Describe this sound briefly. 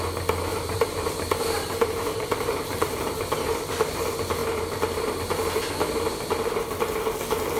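Milking machine running in a milking parlour: a steady hiss and hum from the vacuum system, with frequent short clicks like those of the pulsators on the milking clusters.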